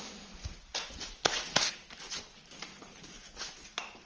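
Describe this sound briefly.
Steel safety chains of a PTO drive shaft jangling and clinking on a concrete floor as the shaft with its plastic guard is handled and set down, with irregular short knocks and clicks.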